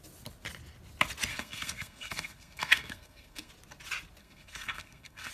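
Sheets of scrapbook paper rustling and sliding as they are lifted and turned over by hand, in several short, irregular swishes.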